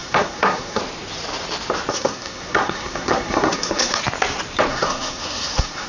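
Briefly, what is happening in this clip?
Paper being handled on a tabletop: irregular rustles, slides and light taps as cut-out card pieces are tucked into a paper pocket.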